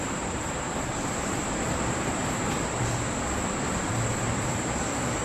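Steady high-pitched whine over an even background hiss, with no distinct knocks or cutting strokes.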